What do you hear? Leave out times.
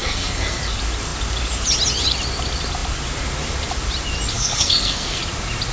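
Small birds chirping and calling faintly in quick, scattered notes over a low, steady background rumble.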